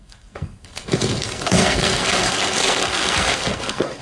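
Tissue paper rustling and crinkling as a hand digs through a gift box to unwrap a present, with one sharper knock a little under two seconds in.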